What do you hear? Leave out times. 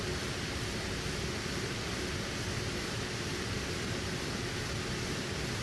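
Steady, even hiss of room background noise and recording hiss in a lecture room, with no distinct sounds standing out.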